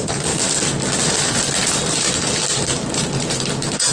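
Plastic garment packets rustling and crinkling as they are handled, in irregular small crackles, with one sharp click about four seconds in.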